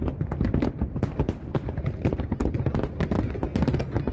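Aerial fireworks display: a dense, unbroken barrage of shells bursting, many sharp bangs and crackles a second over deep booms.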